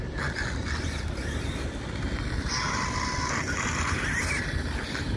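Losi ProMoto electric RC motorcycle running on asphalt: a thin motor whine and tyre hiss that grow louder as it passes closer about two and a half seconds in, over a low steady rumble.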